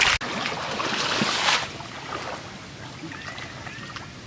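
Pond water splashing and lapping around people wading chest-deep. The water noise is louder for the first couple of seconds, then drops to a soft swish.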